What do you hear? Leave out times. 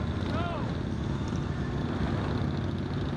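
Honda Valkyrie F6C's flat-six engine running under way on the road, its pitch rising and falling gently with the throttle, among the engines of other motorcycles riding close by.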